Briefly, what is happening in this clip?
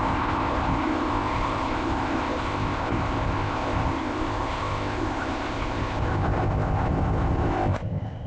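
Mercedes-Benz GenH2 hydrogen fuel-cell electric truck on the motorway: loud tyre and road noise with a steady whine as it drives.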